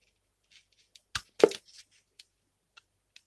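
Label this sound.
soap cutting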